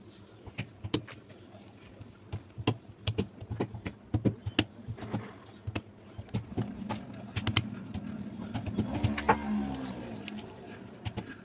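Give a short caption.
Green olives being cracked with a mortar's pestle on a plastic sheet: irregular knocks and dull thuds, with clicks and plastic rustling as the split olives are handled.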